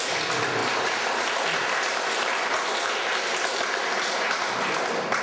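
Audience applauding: dense, steady clapping from a room full of people, dying away at the very end.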